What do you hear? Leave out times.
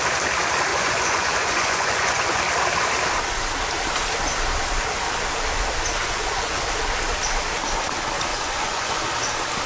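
Shallow forest stream flowing steadily, with a few faint ticks and taps over it.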